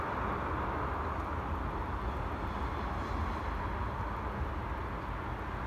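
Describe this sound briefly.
Steady road traffic noise.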